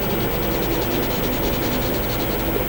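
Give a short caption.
Pencil scratching on paper in steady shading strokes.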